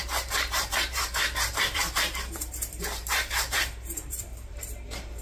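Hand-twisted glass pepper-and-salt grinder milling seasoning, a fast run of short rasping grinds, about four or five a second, that stops about four seconds in.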